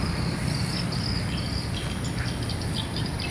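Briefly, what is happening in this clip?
Outdoor background.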